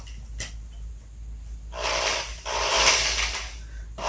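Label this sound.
power drill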